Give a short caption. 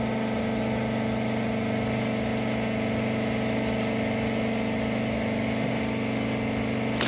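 Hydraulic baler's motor and pump humming steadily.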